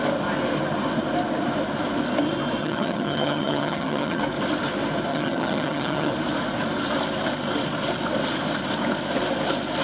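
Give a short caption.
Steady din of a busy city street: many people's voices mixed with traffic noise.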